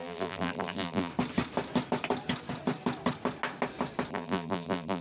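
Wooden pestle pounding rapidly into a drinking glass, about five knocks a second, each with a short dull ring from the glass: ingredients being muddled for a chai drink.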